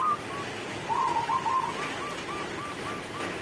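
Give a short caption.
Zebra dove (perkutut) cooing.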